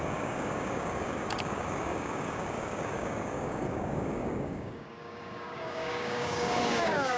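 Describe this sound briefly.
Mercedes W14 Formula 1 car's turbocharged V6 hybrid engine on a wet track.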